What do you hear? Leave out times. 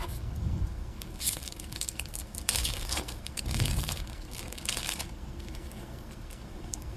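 Foil wrapper of a Magic.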